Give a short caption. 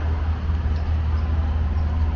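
Outdoor city ambience: a steady low rumble under a general wash of background noise.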